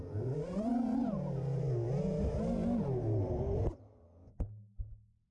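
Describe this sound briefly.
Armattan Chameleon FPV quadcopter's brushless motors and propellers whining loudly.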